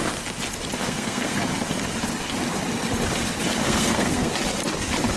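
Dog sled running over a snowy trail behind a husky team: a steady rushing noise of the moving sled with a low, uneven rumble underneath.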